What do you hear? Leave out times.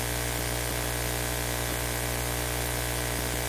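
Steady electrical mains hum with a buzzy stack of overtones and an even hiss underneath, unchanging throughout.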